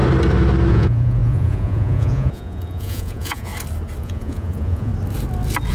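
Cashews sizzling in hot ghee for about a second, then, after a cut, a large knife slicing a red onion on a wooden cutting board, with a few sharp knocks of the blade against the board.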